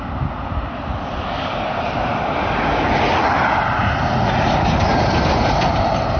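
Scania lorry pulling a shipping container driving past at road speed: its engine and tyre noise build steadily as it approaches and are loudest as it passes close by near the end. A car goes by a little before it.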